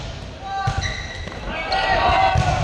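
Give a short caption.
Dodgeballs thudding and bouncing on a hardwood gym floor again and again, among players' shouts and talk.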